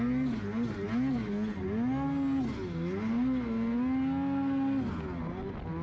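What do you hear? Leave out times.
Two-stroke snowmobile engine revving up and down again and again, loud and close, as the sled is ridden through deep powder.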